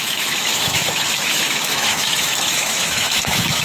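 Water from a garden hose running through a sterndrive's lower unit and splashing steadily onto the ground, with one sharp click about three and a half seconds in.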